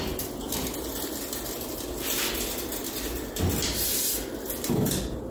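The steel convertible top rack of a 1959–60 Chevrolet Impala being moved by hand, its riveted pivots working freely. There are two soft knocks about a second apart in the second half.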